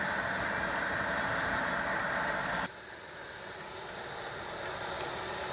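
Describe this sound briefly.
Steady vehicle engine rumble and hiss heard from inside a car's cabin.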